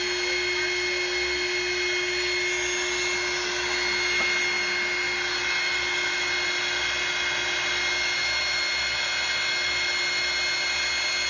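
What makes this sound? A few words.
air pump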